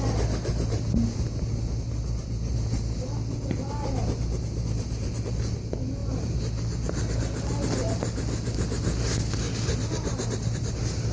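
Coloured pencil shading on sketchbook paper: rhythmic scratching in quick back-and-forth strokes, several a second. A high, fast-pulsing trill comes and goes in the background.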